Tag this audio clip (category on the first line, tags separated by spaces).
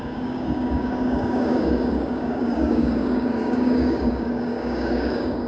Sound effects > Vehicles
embedded-track tram moderate-speed